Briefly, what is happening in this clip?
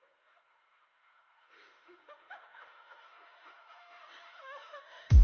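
Riddim dubstep track opening with a faint snickering laugh sample that grows louder.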